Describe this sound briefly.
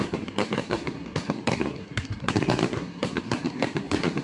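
Fireworks display: aerial shells bursting in quick succession, a dense, unbroken barrage of bangs.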